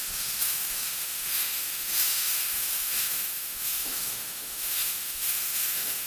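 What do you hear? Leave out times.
Gongura (sorrel leaf), onion and spice mixture sizzling in hot oil in a clay pot while it is stirred with a flat ladle.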